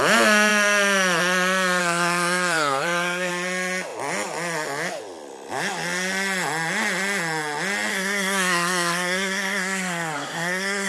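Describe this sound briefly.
Two-stroke chainsaw running at high revs, its pitch sagging and recovering again and again as it cuts into a coconut palm trunk.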